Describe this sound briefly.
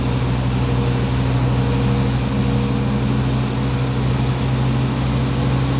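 Scania OmniCity bus's diesel engine running with a steady low drone and hum, heard from inside the passenger cabin.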